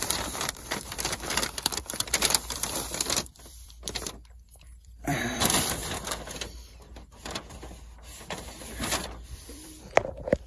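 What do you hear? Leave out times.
Vapor-barrier sheeting crinkling and rustling irregularly as hands work it around a hole, with sharp crackles now and then.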